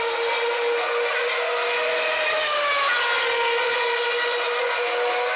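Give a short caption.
Formula One cars' 2.4-litre V8 engines running at high revs: a loud, steady high-pitched scream with several tones that glide and step in pitch as the cars pass.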